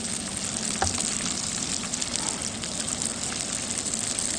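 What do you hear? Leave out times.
Whole trout sizzling steadily as it sears in butter in a skillet, with a metal spoon knocking and scraping against the pan a few times while the butter is basted over it.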